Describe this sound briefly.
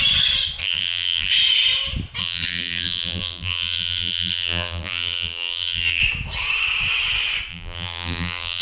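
Piglet squealing loudly and shrilly, one long squeal after another with only brief breaks: the distress squeals of a piglet held and restrained for tooth clipping.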